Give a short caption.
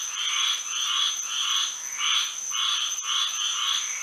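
Night chorus of many frogs calling together: a dense, rhythmic pulsing of overlapping calls, with a steady high-pitched tone above it.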